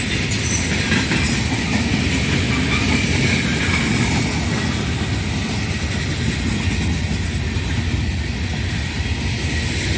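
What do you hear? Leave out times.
Freight train's open-top cars rolling past close by.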